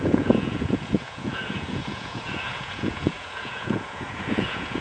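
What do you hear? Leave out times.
A railway locomotive at work.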